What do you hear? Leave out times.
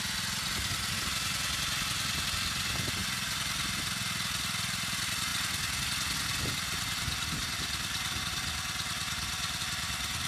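Small Robin 3.5 hp engine of a PR15 walk-behind tiller running steadily.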